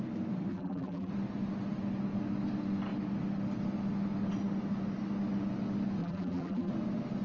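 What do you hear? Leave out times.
Steady drone of construction machinery, an engine running with a constant low hum.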